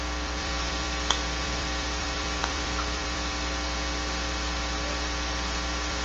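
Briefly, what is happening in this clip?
Steady electrical mains hum.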